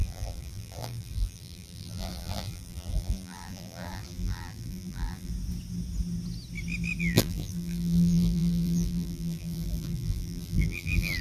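Handling and rustling sounds, with one sharp click about seven and a half seconds in, over a steady low hum. Birds chirp and call now and then.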